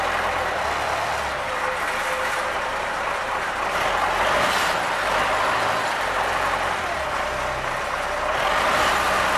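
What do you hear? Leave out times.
MTZ-80 tractor's four-cylinder diesel engine running steadily just after being started, heard from inside the cab.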